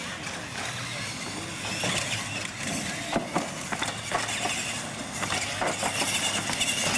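Radio-controlled model monster trucks running on concrete, their motors and gears whirring, with sharp knocks scattered through as they bump over wooden ramps.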